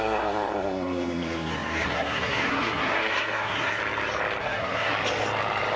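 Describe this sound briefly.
SIAI-Marchetti SF-260 aerobatic plane passing close by.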